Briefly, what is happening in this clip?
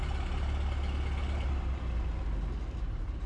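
Massey Ferguson 86 combine harvester's diesel engine running with a steady deep hum.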